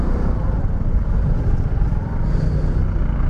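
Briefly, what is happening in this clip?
A Bajaj Platina motorcycle's single-cylinder four-stroke engine runs at low speed as the bike edges between stopped cars and trucks in a traffic jam, with their engines idling around it.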